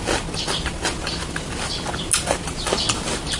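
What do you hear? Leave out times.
Close-up mouth sounds of a person biting into and chewing raw, crisp vegetables such as cucumber.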